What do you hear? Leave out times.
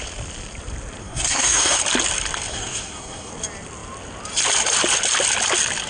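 Water splashing and sloshing through a perforated stainless-steel sand scoop as it is shaken under the surface to wash mud out.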